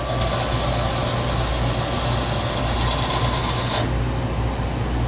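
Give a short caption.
Bench belt sander grinding a metal part, throwing sparks.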